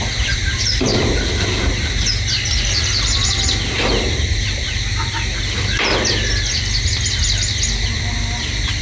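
Birds chirping in quick runs of short high notes, in the manner of chickens or chicks. Two sharp knocks come about three and a half and five and a half seconds in, the second the loudest.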